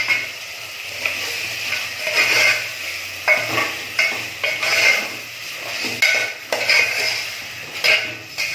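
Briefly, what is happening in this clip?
Marinated mutton pieces frying in hot oil in a metal pot with a steady sizzle, while a spoon stirs them, scraping and knocking against the pot's sides at irregular intervals.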